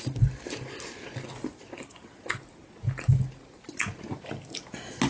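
A person chewing and biting into Cadbury Creme Eggs, with soft wet mouth sounds and a few short sharp clicks.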